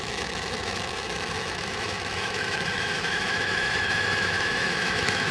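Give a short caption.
Snowdonia firework display fountain spraying a tall column of silver sparks: a steady rushing hiss that slowly grows louder as the spray builds.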